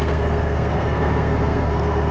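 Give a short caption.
Inside a 2011 New Flyer D60LFR articulated bus cruising at freeway speed: the Cummins ISL9 diesel engine and Allison B500R transmission run steadily under tyre and road noise, with a steady whine over the low engine sound.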